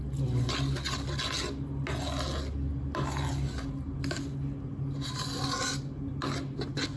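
Metal spoon stirring chia seeds and coconut milk in a ceramic bowl, scraping round the bottom in repeated strokes. There are a few sharp clinks of the spoon against the bowl.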